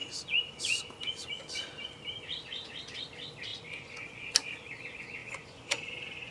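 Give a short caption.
Small birds chirping in several rapid trills, with scattered sharp clicks.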